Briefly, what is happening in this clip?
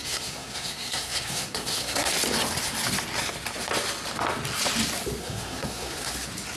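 Thin Bible pages being turned: faint, scattered paper rustles and flicks in a quiet room.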